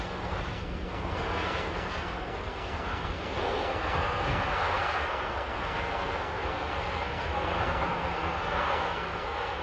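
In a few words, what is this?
jet airliner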